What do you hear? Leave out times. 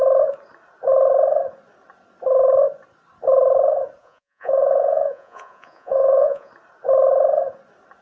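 Collared doves (puter geni and deruk jawa) cooing in a looped bird-lure recording.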